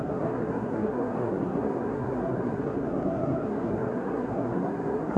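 Steady rushing of river water running over riffles. Near the end comes one brief, sharp sound that drops quickly in pitch.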